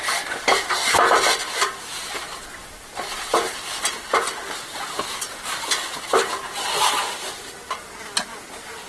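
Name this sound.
drill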